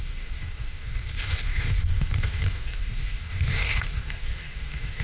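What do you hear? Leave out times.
Dog sled gliding over a groomed snow trail: runners hissing and scraping on the snow over a low, uneven rumble.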